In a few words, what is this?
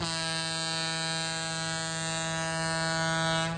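train horn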